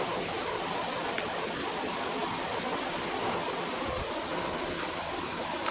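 Steady hiss of rain falling during a thunderstorm, with one faint tick about a second in.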